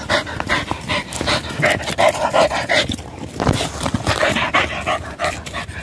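Dog panting hard and quickly in an even rhythm, close by and faint, winded after running down a hare.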